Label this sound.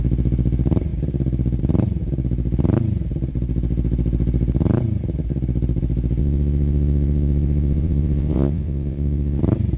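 motorcycle exhaust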